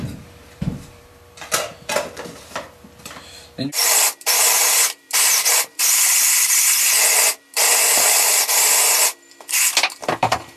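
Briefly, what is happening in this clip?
Small electric mini food chopper grinding dry cat food kibble.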